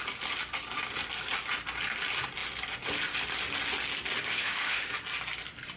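A bag of Cheetos crinkling and rustling as it is handled: a dense, continuous run of small crackles that eases off shortly before the end.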